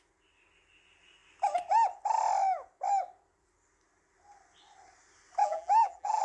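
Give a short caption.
Spotted dove (cu gáy) cooing.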